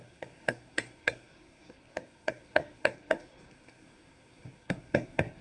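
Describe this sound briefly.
Rubber mallet tapping a new pinion oil seal into the nose of a Land Rover Series 2a differential housing, working it in evenly.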